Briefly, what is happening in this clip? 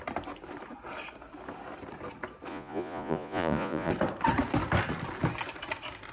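Toy packaging being handled and pulled open.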